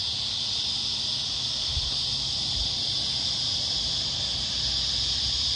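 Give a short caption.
A steady, high-pitched chorus of insects in the bush, with a low rumble underneath.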